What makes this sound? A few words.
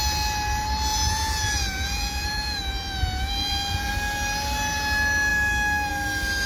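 RC paramotor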